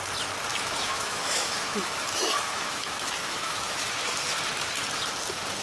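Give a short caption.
Steady rain falling.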